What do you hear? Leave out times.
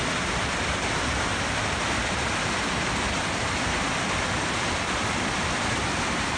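Mountain creek's white water rushing down a cascade of rock ledges: a steady, unbroken rush of falling water.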